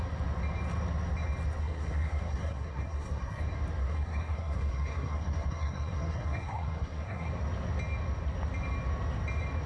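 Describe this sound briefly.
CSX diesel-electric locomotive rolling slowly through a rail yard, its engine giving a deep, steady rumble.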